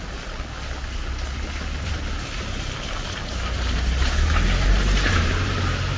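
Rain falling steadily on a wet street, with a low rumble underneath that swells about four to five seconds in.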